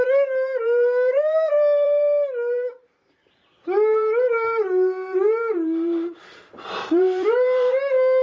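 A person's voice singing a wordless tune in a high voice, on held notes that step up and down. It comes in three phrases: a break of about a second follows the first, and the third starts just after a short burst of noise.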